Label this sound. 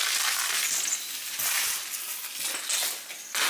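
footsteps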